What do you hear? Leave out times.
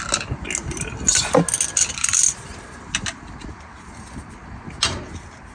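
Scattered metal clicks and clinks of hand tools and a steel brake drum being handled at a car's front wheel hub, with a few louder knocks spread through.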